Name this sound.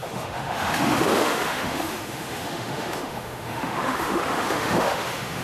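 waves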